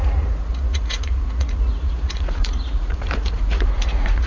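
Small metal fittings (nuts and kit parts) clicking and clinking lightly and irregularly as they are picked out and handled in the fingers, over a steady low hum.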